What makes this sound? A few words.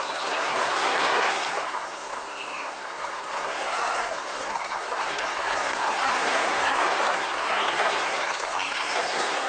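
running water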